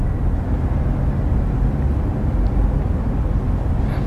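Steady low background hum with a faint hiss and no distinct events: room noise between the words.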